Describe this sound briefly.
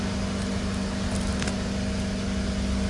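Steady low electrical hum with a low rumble under it, and faint scattered clicks of a computer mouse.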